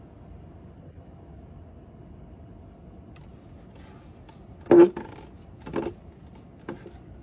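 A quiet, steady low hum, then short, loud sounds about a second apart starting about four and a half seconds in: two strong ones and a fainter third.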